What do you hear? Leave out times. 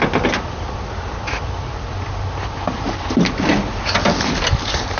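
Dry grass stalks crackling and rustling as someone moves through long grass, with irregular sharp snaps and clicks.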